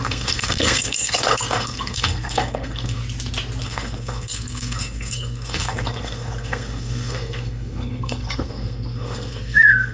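A burst of rustling and knocks about half a second in, then a dog gives one short, high whimper near the end.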